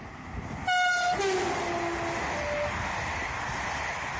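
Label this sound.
train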